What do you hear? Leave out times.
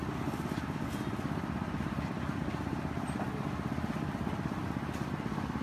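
An engine running steadily with a fast, low pulsing throughout.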